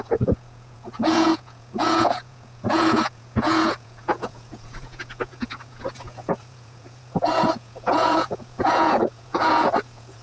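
Honking bird calls in groups of three or four, evenly spaced, each call short and pitched, with a few light knocks in between.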